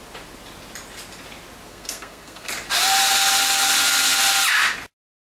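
A few light handling clicks, then a small power tool's motor runs steadily for about two seconds, rising briefly at the end before it stops abruptly.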